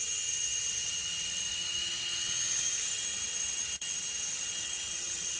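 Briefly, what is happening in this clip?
Ninco NincoAir 180 Alu G coaxial RC helicopter in flight.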